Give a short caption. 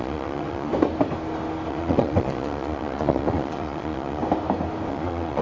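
JNR 185 series electric train running at speed, heard from the gangway between two cars: the MT54 DC traction motors hum with a steady tone under a continuous clatter of irregular clicks and knocks from the wheels on the rails and the gangway plates rubbing together.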